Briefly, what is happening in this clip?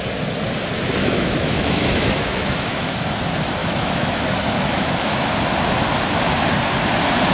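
Ocean surf breaking and washing toward the beach.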